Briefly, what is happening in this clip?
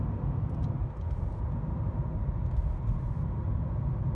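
Steady in-cabin rumble of a Mercedes-Benz W211 E270 CDI cruising at motorway speed: low road and tyre noise mixed with the drone of its OM612 five-cylinder diesel engine.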